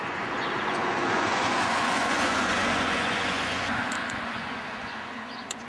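A car passing by on the road: tyre and engine noise builds to a peak about one and a half seconds in, then fades away.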